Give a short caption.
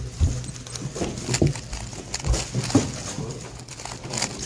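A 3x3 speedcube being turned in a solve: a run of irregular sharp plastic clicks and clacks as its layers snap round.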